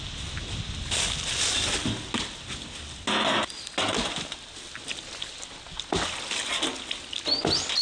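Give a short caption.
Dead wood being chopped and broken up.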